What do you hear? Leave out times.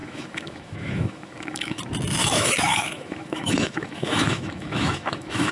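A person biting into a juicy Jazz apple.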